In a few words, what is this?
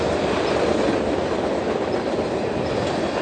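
freight train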